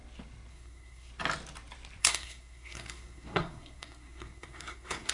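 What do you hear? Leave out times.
Scattered clicks and knocks of an akoya oyster shell and metal tools being handled on a wooden cutting board.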